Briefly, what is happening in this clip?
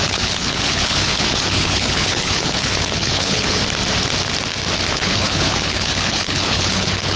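Steady rain falling on wet paving and metal railings, a dense, even hiss that does not let up, with a faint low hum underneath.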